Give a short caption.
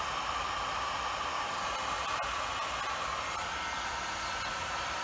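Electric heat gun running steadily with a constant rushing hiss, blowing hot air onto an air compressor's cast pulley to expand it off its shaft.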